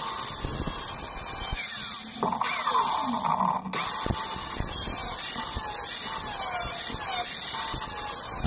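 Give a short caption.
Handheld power tool worked on a seized rear-beam mounting bolt.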